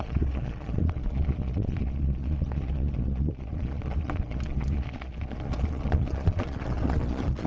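Mountain bike rolling fast over a dirt and gravel trail: steady tyre rumble with frequent sharp clicks and rattles from stones and the bike, and wind on the microphone.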